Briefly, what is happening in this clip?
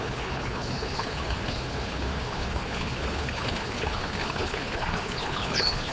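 Steady rushing water.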